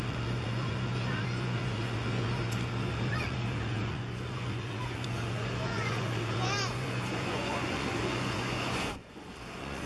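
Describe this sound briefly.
Electric air blower keeping an inflatable slide inflated.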